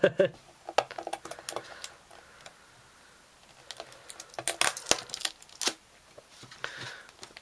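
Clear hard-plastic display case and cardboard packaging being handled: scattered plastic clicks and knocks with rustling and sliding, the busiest cluster about five seconds in.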